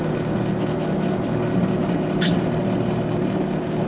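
A pencil scratching on drawing paper in quick, short strokes, with one sharper scrape about two and a half seconds in.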